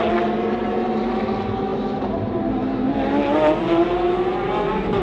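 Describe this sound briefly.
Race cars passing at speed one after another, several engine notes overlapping and rising and falling as they go by and shift gear.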